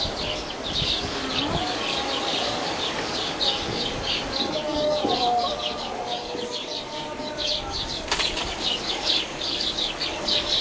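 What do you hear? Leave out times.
Birds chirping steadily.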